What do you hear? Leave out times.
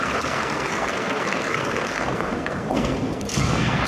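Female kendo fighters give long, high-pitched kiai shouts several times, over a steady din of hall and crowd noise. A few dull thuds are heard among them.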